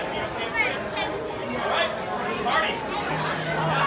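Crowd chatter: many voices talking over one another in a large, busy hall.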